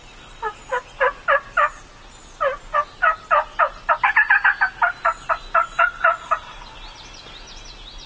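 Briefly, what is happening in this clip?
Turkey yelping, loud and close: a short run of about five yelps.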